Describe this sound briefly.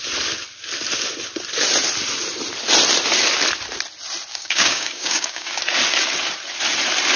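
Dry grass, leaves and stalks rustling and crackling as they are pulled up, handled and piled by hand.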